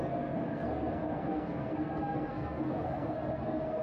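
Football stadium crowd making a steady din of many voices, with sustained chanting tones that shift pitch every second or so.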